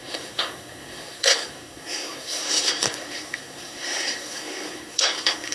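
Three sharp clicks about two seconds apart, with faint rustling between them.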